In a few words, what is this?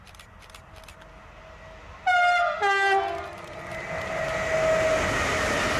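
train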